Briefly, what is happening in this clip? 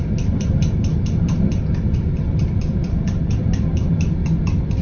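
Chopsticks beating raw egg in a small ceramic bowl.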